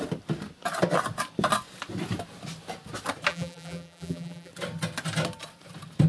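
Gloved hands pressing and smearing wet clay around a brick set back into a stove's flue opening: irregular scrapes, rubs and small knocks of brick and clay, with one sharper knock about six seconds in.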